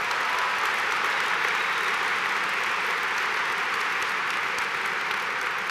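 Large audience applauding, a dense steady clapping that eases off slightly near the end.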